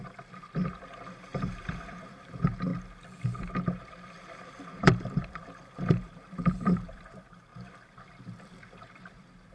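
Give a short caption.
Water slapping and splashing against the hull of a small sailing dinghy under way through chop, in irregular sudden bursts over a steady rush of water.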